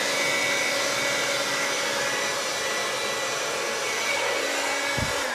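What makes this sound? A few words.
hair dryer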